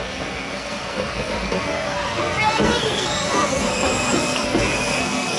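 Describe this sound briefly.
Electric ride-on toy car's motor and gearbox whining, rising and falling in pitch as it speeds up and slows, with its plastic wheels rumbling and knocking on a wooden floor.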